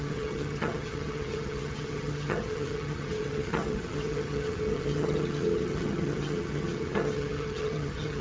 Green Ln, Malton, UK - field irrigation system ...
field irrigation system ... an eco star 4000S system unit ... this controls the water supply and gradually pulls the sprayer back to the unit ... dpa 4060s in parabolic to MixPre3 ...
Yorkshire and the Humber, England, United Kingdom, 23 May 2020